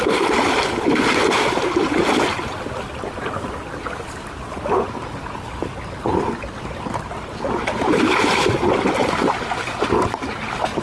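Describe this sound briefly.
A dog splashing as it wades and paws through a shallow stream, water splattering in irregular bursts with quieter trickling of running water between.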